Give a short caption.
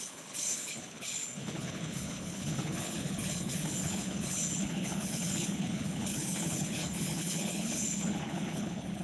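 DB class 442 Talent 2 electric multiple-unit trains on the line.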